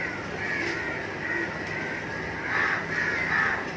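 Birds calling repeatedly.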